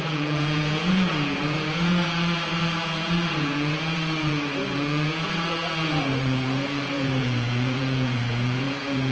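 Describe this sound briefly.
Chainsaw engine running at high revs.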